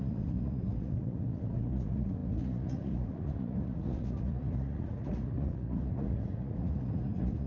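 71-931M "Vityaz-Moscow" low-floor tram running along the track, heard from on board: a steady low rumble of wheels on rail with scattered light clicks.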